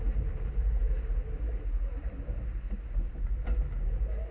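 Wind buffeting the microphone in a low, gusting rumble, over the rush of water along the hull of a small sailboat moving fast in a stiff breeze. A single short knock sounds about three and a half seconds in.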